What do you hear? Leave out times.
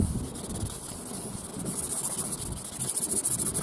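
Plastic headlight lens being hand-sanded with a foam-backed sanding pad, the first pad of a Rain-X restoration kit: a fast, scratchy scrubbing as the oxidised, yellowed surface is rubbed down.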